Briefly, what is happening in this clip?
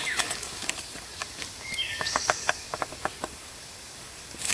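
Woodland birdsong.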